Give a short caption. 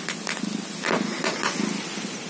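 Domestic tabby cat purring steadily while being stroked.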